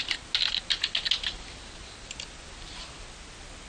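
Computer keyboard keys tapped in a quick run while typing a password, for about the first second and a half, then a few faint taps.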